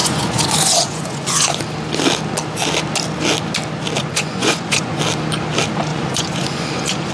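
Close-up crunching and chewing of crispy cooked frog: a rapid run of sharp crunches, several a second.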